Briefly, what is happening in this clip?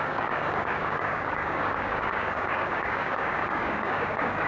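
Audience applauding steadily, with individual sharp claps standing out from the mass of clapping.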